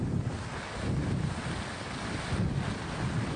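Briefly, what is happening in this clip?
Wind buffeting a camcorder microphone: a loud, rough rush of noise that swells and dips unevenly.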